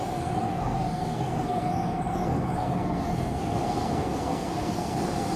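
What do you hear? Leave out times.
Kawasaki C151 metro train's permanent-magnet synchronous traction motors whining as the train accelerates, heard inside the carriage. The whine rises steadily in pitch.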